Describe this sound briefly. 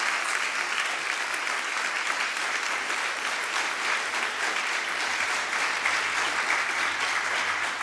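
Audience applauding in a large hall.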